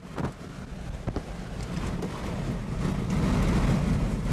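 Tornado winds buffeting the microphone and vehicle as a deep, noisy rumble that builds in loudness over the first few seconds. A few sharp knocks come early on.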